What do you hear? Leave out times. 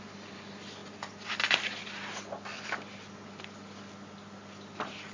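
Paper pages of a model-kit instruction booklet being turned, short crinkles and rustles in a few bunches. A faint steady hum runs underneath.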